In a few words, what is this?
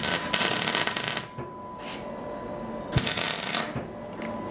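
file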